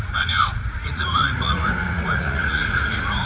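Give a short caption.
Side-by-side UTV engines running in a mud bog.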